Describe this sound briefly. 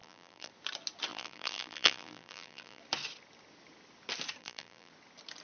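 Scalpel blade trimming excess copper shielding tape from the edge of a Stratocaster pickguard: scattered sharp clicks and ticks of the blade.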